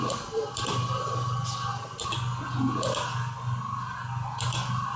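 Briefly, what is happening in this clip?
Computer mouse clicks, about ten sharp single clicks at irregular intervals, over a steady low electrical hum.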